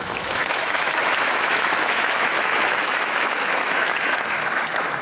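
Audience applauding. The clapping starts a moment in, swells quickly and holds steady.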